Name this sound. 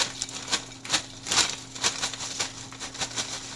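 chip bag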